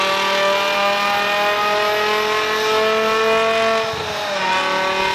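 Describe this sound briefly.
BMW E60 M5's V10 running on a rolling-road dyno.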